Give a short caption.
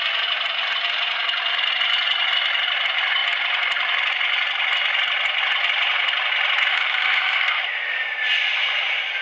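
Howes DCC sound decoder in a Bachmann OO-gauge Class 37 model, playing the Class 37's English Electric diesel engine under power through the model's small speaker, thin and without bass, with a high whistle over it and light clicking.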